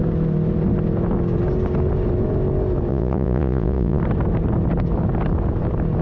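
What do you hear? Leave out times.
2020 Polaris RZR XP4 side-by-side's engine running under throttle while driving.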